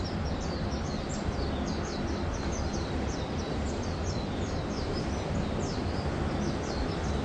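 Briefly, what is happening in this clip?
A dense chorus of small birds chirping rapidly and without pause, over a steady low rush of gentle surf.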